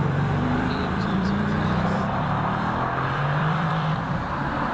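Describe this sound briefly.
A Ferrari 458's V8 accelerating hard away.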